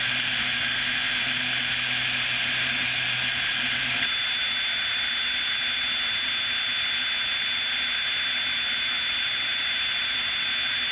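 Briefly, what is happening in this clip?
Piper Cherokee light aircraft's piston engine and propeller running at takeoff power through the takeoff and climb-out.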